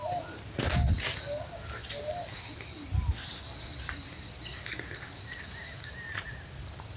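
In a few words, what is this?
birds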